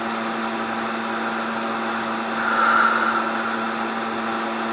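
Steady mechanical hum and hiss of a running appliance such as a fan, with a constant low tone; it swells briefly about three seconds in.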